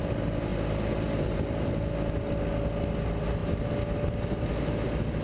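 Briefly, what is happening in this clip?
Ural Gear Up sidecar motorcycle's air-cooled boxer-twin engine running steadily at road speed, mixed with wind rush on the microphone and road noise.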